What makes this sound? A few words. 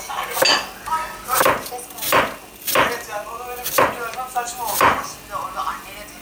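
knife chopping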